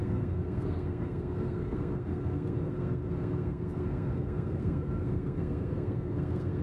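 Steady cabin noise of an Airbus A320-family jet airliner in cruise: a constant rumble of engine drone and airflow, with a faint steady hum on top.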